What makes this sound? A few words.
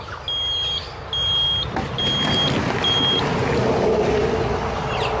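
reversing beeper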